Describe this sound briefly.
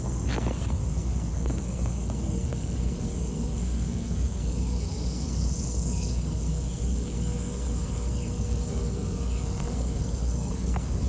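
Riverside outdoor ambience: a steady low hum with scattered small knocks and clicks.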